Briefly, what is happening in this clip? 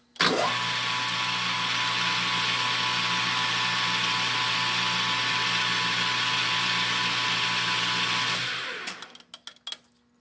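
Metal lathe switched on.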